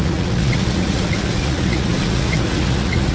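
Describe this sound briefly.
Inside a car driving through heavy rain on a waterlogged highway: a steady low rumble of tyres on the wet road and rain on the car body.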